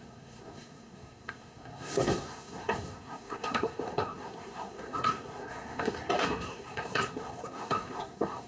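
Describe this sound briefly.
Wooden spoon stirring margarine in an aluminium pressure cooker, clacking and scraping against the pot's metal sides and bottom. A few knocks early on.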